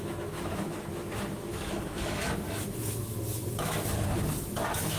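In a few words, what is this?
spatula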